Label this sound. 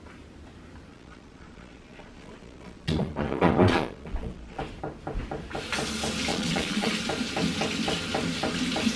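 kitchen faucet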